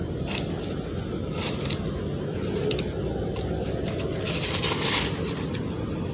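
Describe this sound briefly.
Thin plastic bag crinkling and rustling in short crackles, with small clicks and scrapes, while a cat pulls food from it.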